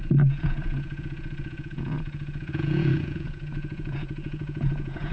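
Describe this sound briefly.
Dirt bike engine idling steadily.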